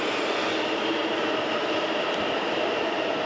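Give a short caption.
R160 subway train pulling out of an underground station and speeding up into the tunnel.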